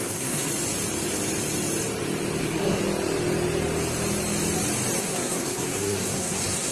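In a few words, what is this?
rain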